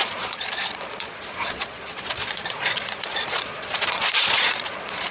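A metal spanner clicking and clinking against the bolts of a turbocharger's core retaining plates as they are given a final tightening. The clicks are short and irregular, with a denser rattle of metal about three and a half seconds in.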